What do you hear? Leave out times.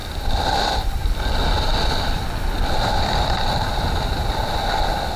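Skis sliding and scraping over groomed snow. The hiss swells and fades several times.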